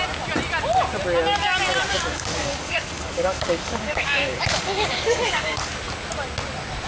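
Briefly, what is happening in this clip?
Beach volleyball struck by players' hands and forearms during a rally.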